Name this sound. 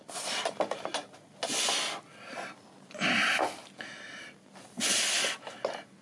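hacksaw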